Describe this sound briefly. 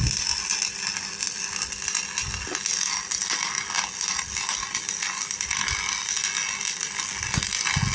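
Electric arc welder crackling steadily as a weld is laid on a steel bale spike frame.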